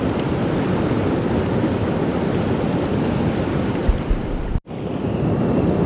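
Shallow rocky river rushing steadily over stones and through small rapids. A few dull bumps come just before a sudden split-second drop-out about four and a half seconds in, after which the rushing resumes.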